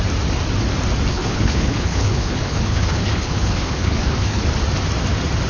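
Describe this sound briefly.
Steady rain with thunder.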